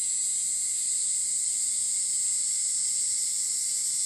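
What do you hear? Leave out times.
Dense summer chorus of cicadas and crickets: a steady, high-pitched shrill that runs on without a break, with a fainter, lower steady tone beneath it.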